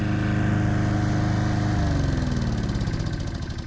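Troy-Bilt TB230 walk-behind mower's Briggs & Stratton engine running steadily. About two seconds in, its pitch slides down and the sound fades as the engine winds down after being shut off.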